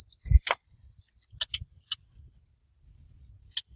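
Computer mouse clicking quietly while menu items are chosen. There is a quick cluster of clicks with a soft thump in the first second, a few more around one and a half to two seconds in, and one single click near the end.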